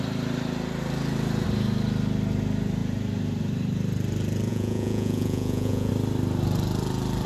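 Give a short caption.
Riding lawn mower's small gasoline engine running close by with a steady drone.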